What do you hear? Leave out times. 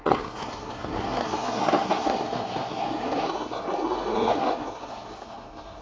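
Snowboard sliding over packed snow: a few scattered clicks and crunches.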